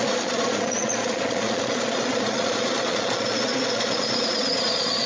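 Clausing metal lathe running while a quarter-inch twist drill in the tailstock chuck cuts into spinning brass stock, lubricated with cutting oil and drilling easily: a steady machine hum. A thin, wavering high squeal comes in a little past three seconds and rises slightly.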